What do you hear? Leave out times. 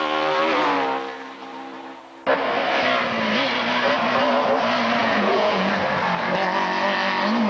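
Rally car engines at full throttle, revving up and falling back again and again through gear changes as the cars drive the stage.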